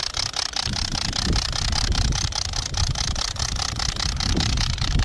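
Wind buffeting the microphone and water rushing past a kayak under way: a steady hiss over a low rumble, with a fast, even flutter.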